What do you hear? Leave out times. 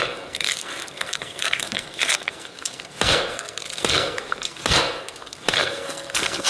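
Axe head of a COMBAR multitool chopping into a thin, splintered tree trunk: repeated sharp chops into wood at irregular intervals.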